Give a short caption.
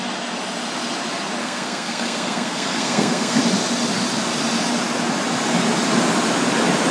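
N700-series Shinkansen 'Sakura' pulling into a station alongside the platform.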